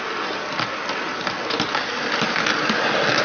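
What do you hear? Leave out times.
OO gauge model Class 143 Pacer running on track: its motor whirring and its wheels clicking over the rail joints.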